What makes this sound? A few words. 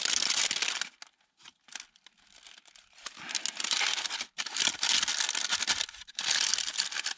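cereal packet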